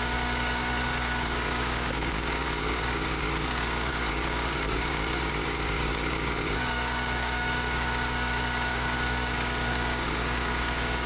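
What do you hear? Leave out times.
Small gas engine of a Country Line 32-ton hydraulic log splitter running steadily.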